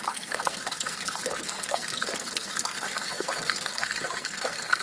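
Water trickling steadily, with many small irregular splashes.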